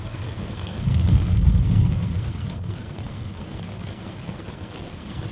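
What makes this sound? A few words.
thunder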